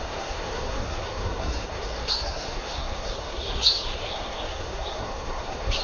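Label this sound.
bird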